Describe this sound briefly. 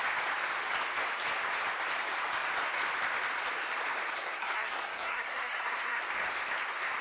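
Applause from a crowd.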